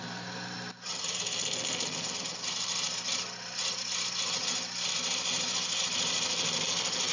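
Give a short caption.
Small benchtop lathe running with a steady motor hum while a cutting tool turns down a spinning wooden cue shaft to form a new tenon.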